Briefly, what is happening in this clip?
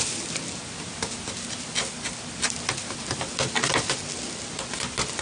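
Fingertips and nails brushing and tapping over a sand-art board, brushing off loose coloured sand.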